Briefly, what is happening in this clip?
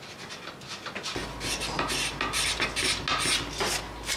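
Hands rubbing and scraping thin wood veneer onto a bent-wood drum hoop: many short, irregular scratchy strokes.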